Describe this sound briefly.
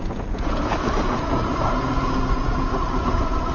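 Dual Bafang hub motors on a 72 V fat-tire e-bike whining under throttle in spells.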